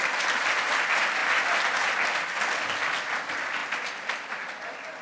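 An audience applauding, the clapping gradually dying away toward the end.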